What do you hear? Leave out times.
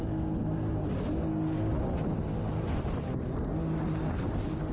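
Mini jet boat's engine running hard through rapids, its pitch stepping up and down as the throttle changes. Under it is the rush of whitewater and spray against the hull.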